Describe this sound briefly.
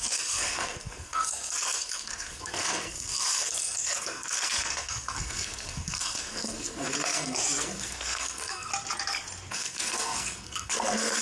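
Shovels scraping on a concrete floor and clinking against cans and glass bottles as soil and trash are turned together, in irregular clattering strokes.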